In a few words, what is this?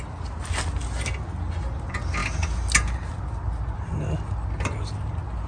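brake caliper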